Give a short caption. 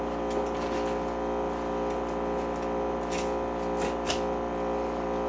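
Steady machine hum made of several fixed tones, with a few faint clicks of the fillet knife working along the striped bass's backbone and rib bones.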